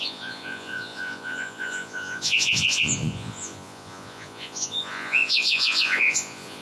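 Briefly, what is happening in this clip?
Small songbirds singing.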